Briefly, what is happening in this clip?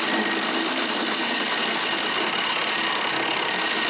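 A cordless drill spins a golf ball core against a clamped wood rasp, shaving it down. The result is a loud, steady rasping and grinding over the drill's motor whine.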